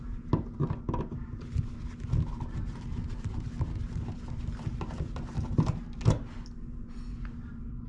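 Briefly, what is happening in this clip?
Screwdriver working at a wall outlet: scattered small clicks, scrapes and knocks of the tool against the screws and plastic.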